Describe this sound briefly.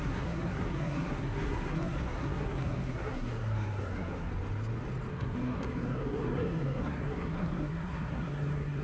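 Car engine running hard around a race track.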